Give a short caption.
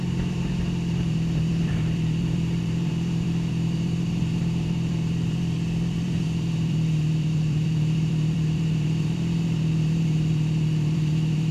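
Motorboat's engine running steadily at speed, a strong droning note that rises and dips slightly in pitch, over a steady rush of water from the wake.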